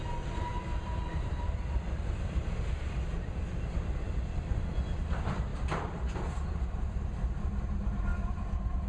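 Freight train rolling past: steel wheels rumbling and clacking over the rail joints under the last auto-rack cars, then the rear GE ES44AC distributed-power locomotive going by, with a cluster of sharper clanks about five and a half seconds in.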